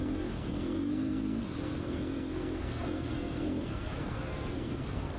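2017 KTM 350XC-F's single-cylinder four-stroke engine running under load as the dirt bike is ridden, its revs rising and falling with the throttle.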